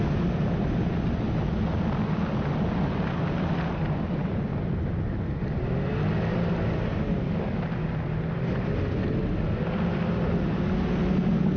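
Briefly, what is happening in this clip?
Side-by-side off-road vehicle's engine running steadily under way on a gravel road, its note rising and falling a little with the throttle, over constant wind and tyre-on-gravel noise.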